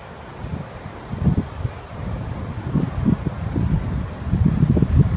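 Wind buffeting the microphone in irregular low gusts, growing stronger after about a second.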